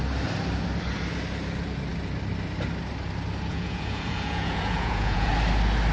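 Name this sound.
vehicle engine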